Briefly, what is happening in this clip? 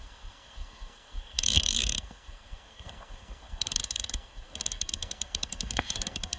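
Fly reel's click-and-pawl ratchet clicking in repeated bursts as fly line is pulled off or wound in, over a low rumble on the microphone.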